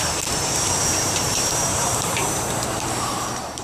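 Wood fire burning in a metal fire pit, a few sharp crackling pops over a faint steady hiss, the loudest pop just under half a second in. The sound cuts off abruptly near the end.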